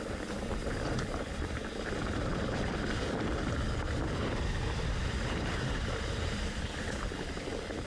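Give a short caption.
Wind rumbling on the microphone as a mountain bike rides a dirt single track, with a few sharp clicks from the bike.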